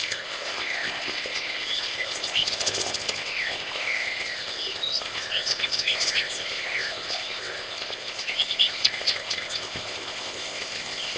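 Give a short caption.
Small birds chirping and trilling in short, scattered phrases over a steady rush of flowing water.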